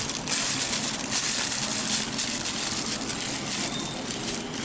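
A running machine's steady rushing noise with a low hum underneath.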